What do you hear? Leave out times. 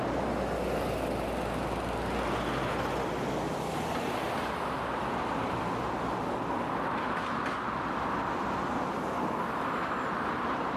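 Road traffic going past: cars and lorries drive by one after another, the tyre and engine noise swelling and fading with each.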